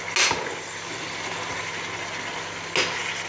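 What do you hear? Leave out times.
Ground meat, carrots and onion sizzling steadily in a pot while being stirred with a wooden spatula, with a few sharp knocks of the spatula against the pot.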